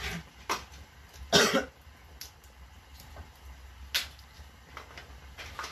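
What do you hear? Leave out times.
Small clicks and crinkles of medicine packaging being opened and handled by hand.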